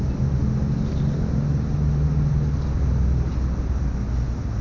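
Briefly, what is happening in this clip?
Steady low engine rumble with a hum that shifts in pitch from time to time, like a motor vehicle running nearby, with a few faint sharp clicks.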